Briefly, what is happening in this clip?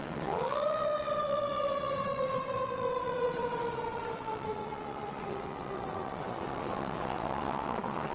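Fire truck engine running as the ladder truck pulls away.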